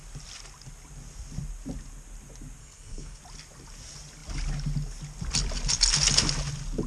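Movement in a kayak while a hooked fish is fought: a low rumble with scattered knocks that grows louder about halfway through, then a burst of crackling, splashy noise for about two seconds near the end.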